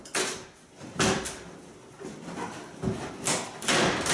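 Wooden kitchen cabinet doors being wrenched off their hinges: a run of sharp wooden bangs and cracks, the loudest just over a second in, then a longer rattling crash near the end.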